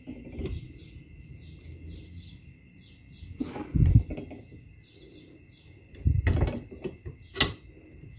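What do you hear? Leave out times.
Irregular metal clinks and knocks from a homemade welded pulley puller and a steel bar, being fitted and worked to pull the pulley off a washing-machine motor.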